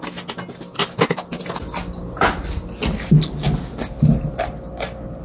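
Wet smacking and sucking mouth noises of someone licking his fingers after eating pork ribs, with a few short low grunts and rustling and knocks as he moves about.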